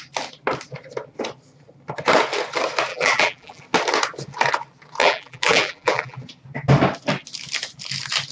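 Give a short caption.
A Panini Playbook hockey card box being opened and a foil-wrapped card pack being torn open.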